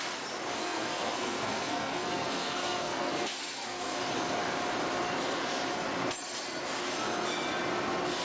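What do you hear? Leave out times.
Loud, steady industrial machinery noise on a factory floor, with a hum that holds one pitch and a few brief dips in level.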